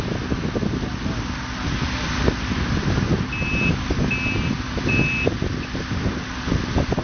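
Case CX130D long-reach excavator's diesel engine running as it works the trench bank, under heavy wind buffeting on the microphone. About halfway through, a reversing alarm beeps three times.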